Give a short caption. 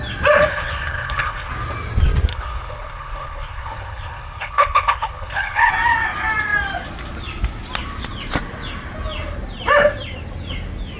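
Chickens clucking at intervals, with a rooster crowing, and a few sharp clicks.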